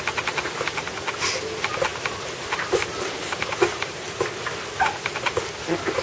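Border Collie puppies suckling at their mother's teats: irregular runs of quick, faint, wet smacking and clicking sounds, with a few small squeaks.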